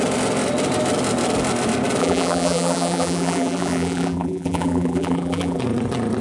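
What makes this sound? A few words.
motorcycle engine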